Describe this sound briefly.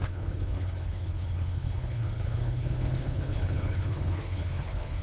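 Lit propane gas grill burners running with a steady low rumble and a faint high hiss.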